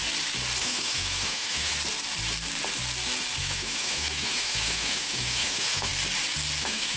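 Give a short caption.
Chopped green capsicum and potato frying in onion-tomato masala in a nonstick pan: a steady sizzle under the rhythmic scrape and push of a wooden spatula stirring, with a few light clicks.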